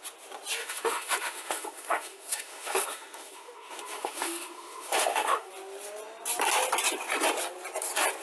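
Cardboard model-kit box being handled on a desk: irregular taps, rubs and scrapes as the box and its lid are moved and set down, busiest in the second half, with a short rising squeak about halfway through.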